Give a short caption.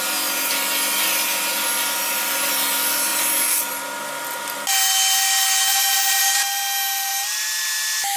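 A run of short woodworking clips: power tools running and cutting wood, including a Ridgid trim router mounted upside down routing the edges of a wood strip, its steady whine dropping in pitch as the bit takes the cut.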